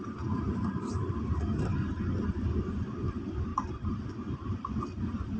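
Car driving on a concrete road, heard from inside the cabin: a steady rumble of engine and tyres, with a few brief faint ticks about three and a half and four and a half seconds in.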